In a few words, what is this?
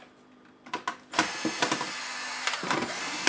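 electric screwdriver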